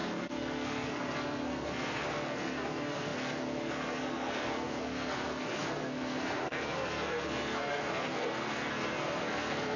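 Motorboat engines running at a steady pitch and level while the boat is underway, heard from inside the enclosed wheelhouse.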